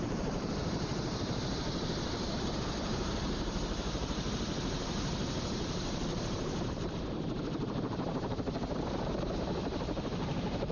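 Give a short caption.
Helicopter running steadily: a loud, even rushing noise that does not rise or fall.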